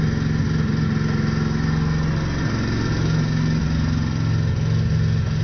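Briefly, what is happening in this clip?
Peugeot Speedfight 2's air-cooled 50cc two-stroke engine, fitted with a DR Evolution sport cylinder and Yasuni Z exhaust, running steadily just after its first start following a carburettor cleaning, with small rises and falls in speed.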